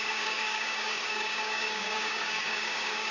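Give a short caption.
Countertop blender running steadily, liquefying peaches in syrup with sparkling wine into a smooth purée.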